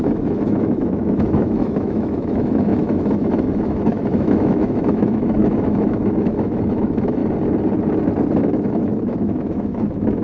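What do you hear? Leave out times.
Engineless downhill gravity kart rolling fast down an asphalt track: a steady rumble of its wheels on the tarmac, mixed with wind on the microphone.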